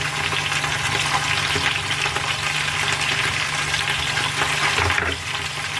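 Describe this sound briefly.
Fish and tomato wedges sizzling steadily in hot oil in a stainless steel frying pan, with dense fine crackling throughout and a low steady hum underneath.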